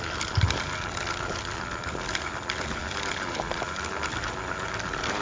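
Hand-crank seed broadcaster being cranked steadily, a gear whir with fast ratchety clicking, while seed is spread. Two soft footsteps on burned ground near the start.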